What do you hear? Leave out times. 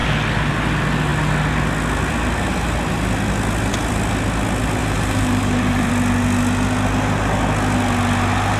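Bobcat 331 mini excavator's diesel engine running steadily as it digs.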